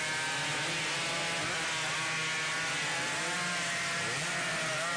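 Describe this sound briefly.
Several two-stroke 150cc sport racing motorcycles passing close together at full race pace, their engines loud, buzzing and overlapping. The revs drop and climb again and again as the bikes slow for the corner and accelerate away.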